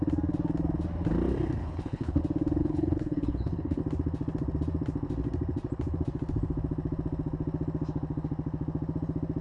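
Suzuki DR dirt bike's single-cylinder four-stroke engine idling with a steady, rapid beat, with one short blip of the throttle about one and a half seconds in.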